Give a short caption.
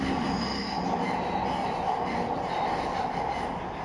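Hokuetsu Express electric train heard from inside the car, running on a curve: steady rumble of wheels on rail, with a high wheel squeal that comes and goes.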